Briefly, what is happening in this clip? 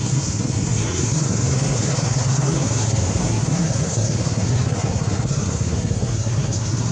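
Steady low rumble of outdoor background noise.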